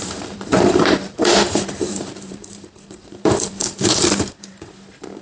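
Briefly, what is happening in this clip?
Wafer snack packaging being handled and opened by hand: about five short bursts of rustling, crinkling and tearing.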